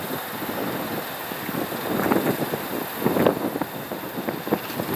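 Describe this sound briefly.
Outdoor street noise on a windy camera microphone.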